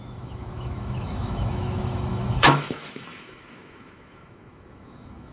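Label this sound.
rifle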